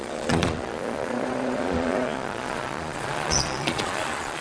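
A BMX bike at a skatepark: tyres rolling over a steady background hiss, with a sharp knock about half a second in and a heavier knock about three and a half seconds in, as the bike comes off the box.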